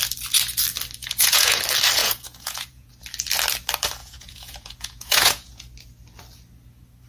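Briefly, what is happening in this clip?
Magic: The Gathering booster pack being torn open: its foil wrapper crinkling and tearing.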